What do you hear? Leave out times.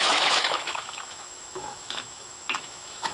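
Plastic algae-culture bottles being handled.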